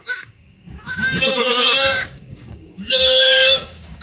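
Newborn goat kids bleating: a brief call, then two long, high bleats about a second in and about three seconds in, and a short one at the end.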